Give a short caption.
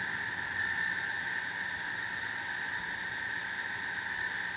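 Heavy rain falling, a steady rushing hiss with a constant high-pitched whine running through it.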